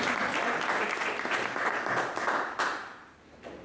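A small audience applauding, the clapping dying away about three seconds in.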